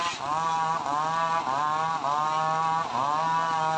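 Homemade engine-driven table circular saw ripping a teak plank. The engine's pitch dips each time the blade bites into the wood and recovers as it eases off, over and over every half second to a second.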